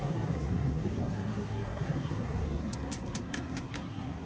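Steady roadside traffic rumble, with a brief run of sharp, crisp clicks about two and a half seconds in.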